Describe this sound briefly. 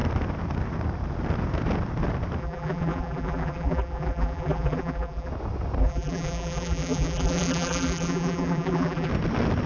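Wind buffeting the onboard microphone of an RC plane in flight, with the plane's electric motor and propeller droning underneath, the pitch shifting as the throttle changes.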